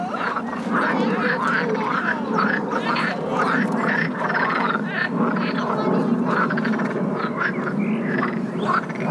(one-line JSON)
{"title": "Amsterdamer Str., Köln, Deutschland - 90s - Quackende Frösche / quacking frogs", "date": "2018-05-06 14:16:00", "description": "Köln, Flora, Botanischer Garten, Teich, Frösche, Cologne, Botanical Garden, Pond, Frogs", "latitude": "50.96", "longitude": "6.97", "altitude": "45", "timezone": "Europe/Berlin"}